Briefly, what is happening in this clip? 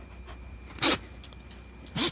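Shetland sheepdog breathing right at the microphone.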